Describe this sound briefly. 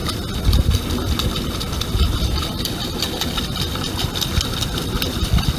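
Water lapping and splashing around the boats, a steady light pattering with many small clicks.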